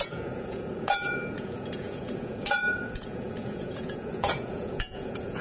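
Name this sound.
spatula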